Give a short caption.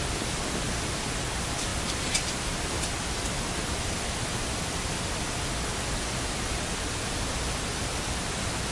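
Steady background hiss.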